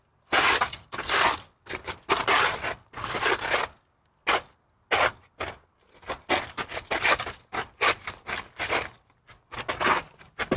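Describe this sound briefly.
Ice being scraped and broken off a car's glazed surfaces, in irregular short strokes of scraping and cracking with brief gaps between.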